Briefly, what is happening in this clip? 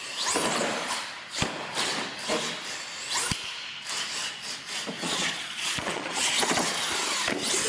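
R/C monster truck's electric motor whining up and down as it speeds up and slows, with tyre noise on a concrete floor and several sharp knocks from the truck bumping and landing.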